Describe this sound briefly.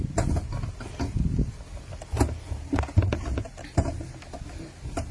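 Handling noise from a phone being moved and pressed against clothing: a low rumble of fabric rubbing over the microphone, with irregular knocks and clicks.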